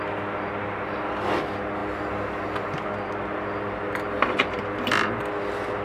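A steady hum in the workshop, with a few faint light clicks near the end.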